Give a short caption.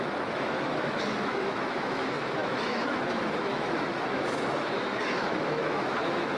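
Steady, dense room noise with an indistinct murmur of voices.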